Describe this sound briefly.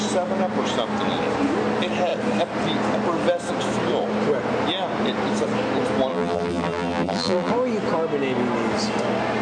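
People in conversation at a table, with voices throughout over a steady low hum.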